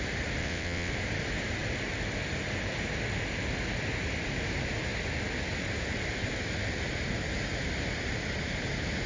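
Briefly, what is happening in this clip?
Koštelski buk waterfall on the Una river, water pouring over a wide cascade of rock steps into the pool below: a loud, steady rush of falling water.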